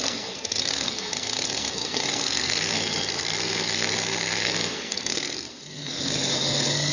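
Two-wheel-drive pulling truck's supercharged engine idling after its pull. About six seconds in, it gives way to another pulling truck's engine idling louder, with a steady high whine over it.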